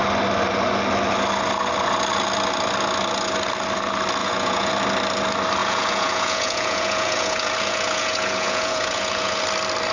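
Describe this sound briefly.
Pillar drill running with a Forstner bit boring into wood: a steady motor tone under the continuous scraping of the cut.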